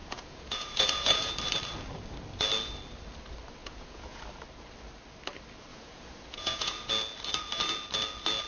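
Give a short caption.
Small bell tied to a shelf, batted by a cat and jingling in short bursts.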